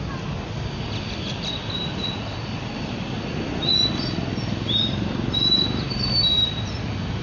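Small birds perched on a fence chirping: a few soft chirps, then a run of louder, sharper chirps from about four seconds in.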